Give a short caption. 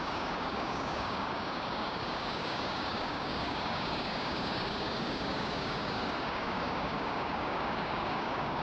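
Steady road traffic on a busy city avenue: cars, buses and trolleybuses passing, with a continuous rush of tyre and engine noise.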